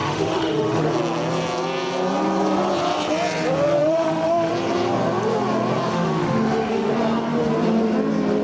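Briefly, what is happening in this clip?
Several autocross race cars running flat out on a dirt track, their engines revving with many overlapping pitches that rise and fall as they accelerate and lift.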